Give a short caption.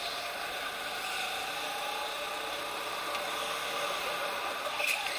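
Racing go-kart heard from onboard at race pace: a steady motor drone whose pitch rises and falls gently as the kart slows for corners and speeds up out of them.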